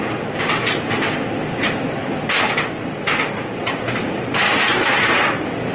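Steady rushing of a commercial kitchen exhaust hood fan, with scattered clatters and two louder rustling scrapes of aluminum foil pans being handled, about two and four and a half seconds in.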